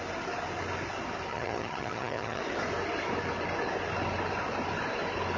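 Truck engine idling: a steady low hum under a constant rushing noise.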